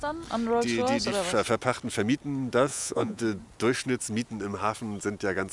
Wem gehört das Land? Was ist sein Preis? Die Besitzverhältnisse im Hafen.
Hamburg, Germany